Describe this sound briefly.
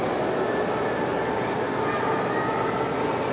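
Steady hum and whir of electric lifting jacks raising a railcar body off its bogies, over the murmur of a crowd.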